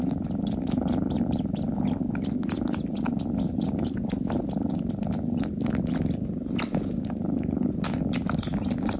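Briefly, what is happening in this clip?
Kitten purring steadily and continuously, with a scatter of fine clicks on top.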